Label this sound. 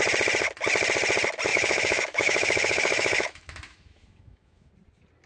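airsoft gun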